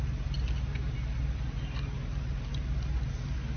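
A door knocks shut at the start, followed by light jingling of a bunch of keys over a steady low hum.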